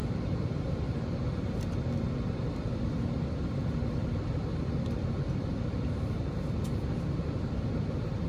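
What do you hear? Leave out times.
Steady cabin noise of an Airbus A320-216 in flight, heard from a window seat over the wing. It is a deep rumble of the CFM56 engines and rushing air.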